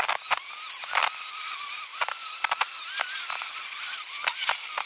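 Angle grinder running against rusty sheet steel on an Opel Manta B's corner pillar. The motor's whine sags and recovers as the disc bites, over a scratchy, crackling rasp of abrasive on metal.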